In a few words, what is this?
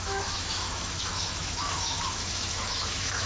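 birds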